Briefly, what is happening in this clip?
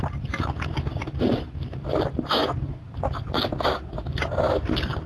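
Close-miked eating of chicken feet: biting and chewing, with irregular sharp mouth clicks and smacks.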